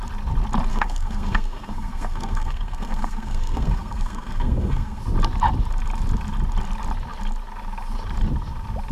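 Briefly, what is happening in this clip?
Wind buffeting a moving hiker's camera microphone, a continuous low rumble with a few scattered knocks and scuffs from walking on the trail.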